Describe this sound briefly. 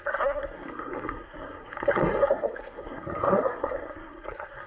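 Muffled underwater sound from a submerged camera: sloshing water and bubbly gurgles with scattered clicks and knocks, over a faint steady hum of a few tones.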